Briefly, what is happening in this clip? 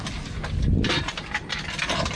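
Irregular clanks, knocks and rustling from a small trailer sailboat's rigging and gear being handled.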